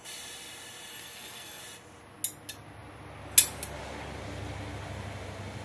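High-output 100,000 BTU propane wok burner being lit. A short hiss and a few sharp clicks, the last and loudest about three seconds in as the burner catches, then the steady low rush of the burning flame, growing louder.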